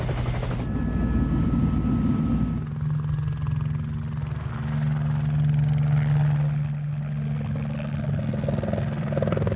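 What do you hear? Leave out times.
Helicopter flying: a rapid rotor beat over a steady engine drone.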